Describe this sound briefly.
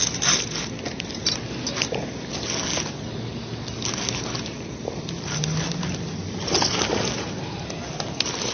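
Irregular crackling and scraping handling noise from hands working a baitcasting rod and reel close to the microphone, in short uneven bursts.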